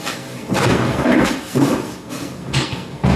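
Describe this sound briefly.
Kitchen clatter of things being put away.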